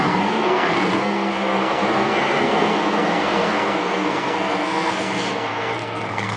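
Two supercharged AA/Gas drag cars doing burnouts side by side: engines revving hard, their pitch climbing and falling as the throttle is worked, with the rear tyres spinning on the pavement.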